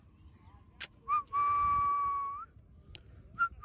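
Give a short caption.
A person whistling two long, steady notes.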